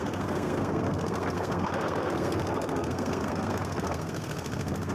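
Small boat's engine running at a steady speed with a rapid, even chugging hum, over a wash of wind and water noise.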